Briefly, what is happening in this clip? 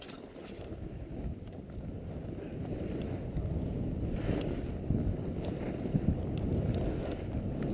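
Skis running over snow with low wind rumble on the body-mounted camera's microphone.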